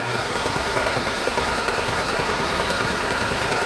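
Electric piston air compressor switched on and starting up, then running with a fast, even pulsing and a thin steady whine; it is pumping up its tank from low pressure.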